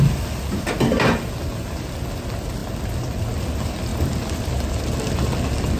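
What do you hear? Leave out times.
Stir-frying rice in a wok with a metal ladle: the ladle clanks and scrapes against the wok while the rice sizzles.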